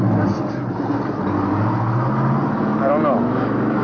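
Street traffic: a motor vehicle's engine running steadily with a low, slowly shifting hum. A short spoken word comes about three seconds in.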